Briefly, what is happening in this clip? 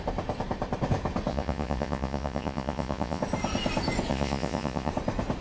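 Indian passenger train running at speed, heard from an open coach door: a steady rumble with a rapid, even clatter of wheels on the rails.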